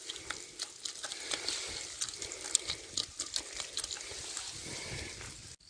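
Rapid patter of small clicks and rustles from a mesh trap full of small live fish and shrimp being handled, the catch wriggling against the netting. It cuts off abruptly near the end.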